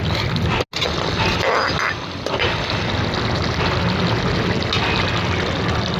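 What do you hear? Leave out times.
Cauliflower and potato curry bubbling as it simmers in a metal pan.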